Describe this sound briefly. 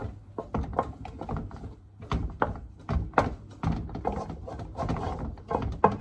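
Wooden spoon scraping and knocking against a metal pot as a thick halwa is stirred hard, in quick irregular strokes.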